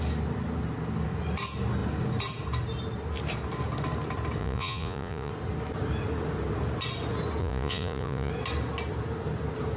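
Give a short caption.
Sharp metallic clinks and knocks, about six of them, as a bent flat-steel lever bolted to a steel bar is swung on its pivot bolt and handled, over a steady background hum.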